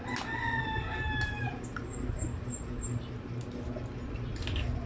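A rooster crows once in the background, a single held call of about a second and a half starting a moment in, followed by four quick high chirps.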